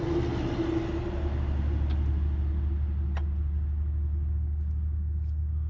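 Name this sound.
excavator engine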